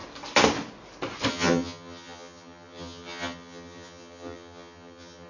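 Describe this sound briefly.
Cardboard box being torn open by hand.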